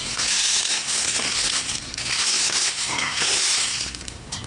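Plastic wrapping crinkling in three loud bursts as it is pulled off a drill press base.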